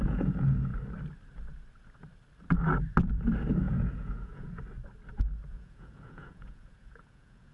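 Canoe being paddled on fast-moving floodwater: paddle strokes and water splashing, with bursts of low rumbling and a few sharp knocks. It goes quieter in the last couple of seconds.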